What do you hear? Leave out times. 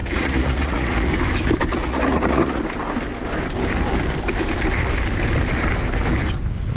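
Wind buffeting the action-camera microphone, with tyre noise from a mountain bike riding down a dirt trail.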